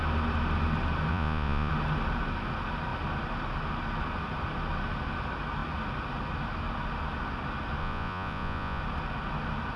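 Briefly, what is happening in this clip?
Light aircraft's piston engine and propeller droning steadily in cruise, heard from inside the cockpit along with the rush of air.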